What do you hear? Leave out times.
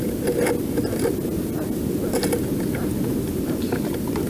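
A steady low rumble of wind buffeting a kayak-mounted camera's microphone over the sea, with a few light knocks and clicks from the fish and gear being handled on the kayak.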